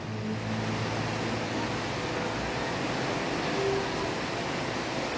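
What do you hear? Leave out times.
Heavy rain pouring steadily onto an outdoor swimming pool's water surface, a continuous even noise of falling water.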